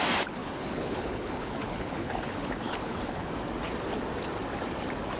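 A waterfall's rush cuts off suddenly about half a second in, giving way to a steady, softer wash of water along a rocky shore with faint scattered ticks.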